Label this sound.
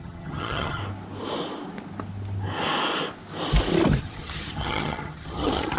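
breathing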